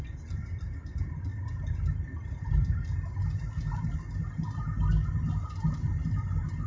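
Inside a moving car: a steady low rumble of engine and tyres on the road, swelling and easing slightly.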